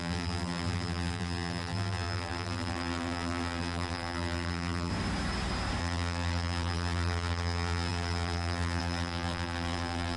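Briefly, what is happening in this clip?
Shrimp trawler's diesel engine running steadily in its engine room: a loud, even low drone with no change in speed.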